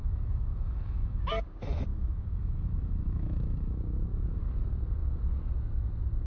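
Steady low rumble of wind buffeting the microphone and a motor scooter's engine while riding in slow traffic. Two short beeps come about one and a half seconds in.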